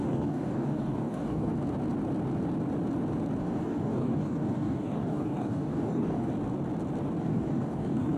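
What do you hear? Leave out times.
Steady cabin noise of an airliner in flight: an even, unbroken rush of engine and airflow noise heard from inside the cabin, strongest in the low range.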